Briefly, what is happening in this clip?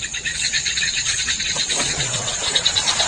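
Night chorus of crickets and frogs: a steady high insect buzz over fast, evenly pulsed chirping.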